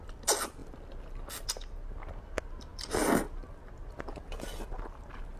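Rice noodles slurped up from a bowl of hot broth: short, airy sucking slurps about half a second in and about three seconds in, the second the loudest, with a fainter one near the end and small wet mouth clicks of chewing between them.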